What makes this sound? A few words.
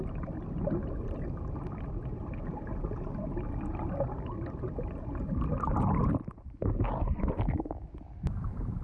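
water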